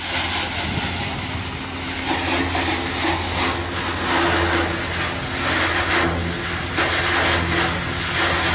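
Tractor engine running steadily, driving a PTO-powered straw blower that sucks threshed wheat straw in through its hose and blows it up a pipe into a trolley. A constant low engine hum lies under a loud, even rush of air and straw.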